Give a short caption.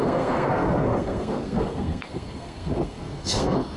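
Wind buffeting the microphone in uneven gusts over the wash of small waves on a sandy beach.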